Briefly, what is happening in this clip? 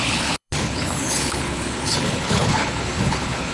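Garbage truck running on the street ahead, a steady engine noise.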